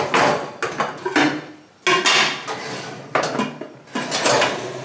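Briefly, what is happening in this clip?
Dishes clattering: a ceramic lid set on a stainless-steel bowl, the bowls knocked on a metal oven rack, and the pull-out rack slid back into the oven. A string of clinks and knocks, each ringing briefly.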